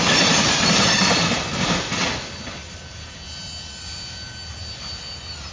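Freight train of tank cars rolling away on the rails, its wheel rumble and clatter loud at first, then dropping off sharply about two seconds in as the last car moves away. A faint, thin, high wheel squeal lingers afterwards as the train recedes.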